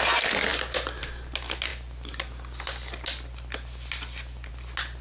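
Plastic bait packaging being handled in a cardboard box: a burst of rustling and crinkling in the first second, then scattered light clicks and crinkles.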